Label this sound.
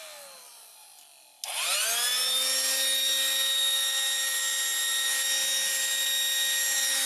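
air pump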